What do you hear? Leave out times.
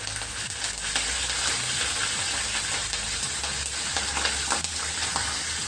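Curry leaves, dried red chillies and crushed garlic sizzling in hot oil in a steel kadai for a tadka (tempering), a steady hiss with scattered sharp pops and crackles.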